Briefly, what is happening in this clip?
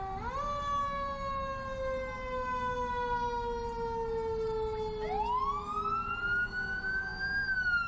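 Fire engine siren wailing, its pitch gliding slowly down.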